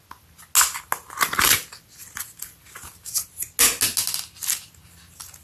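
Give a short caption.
Plastic toy slime containers being handled and opened, with slime peeled out of them.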